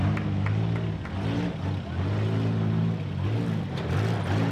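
Demolition derby car engines revving up and down over and over, with a few sharp knocks early on and again near the end.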